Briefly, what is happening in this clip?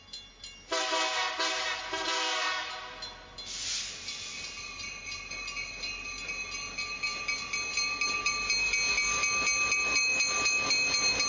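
South Shore Line bi-level electric commuter cars running past close by, with several steady high tones over the wheel and rail noise.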